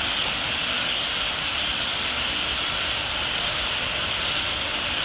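Insects chirring steadily at a high pitch, with a faint low hiss under it.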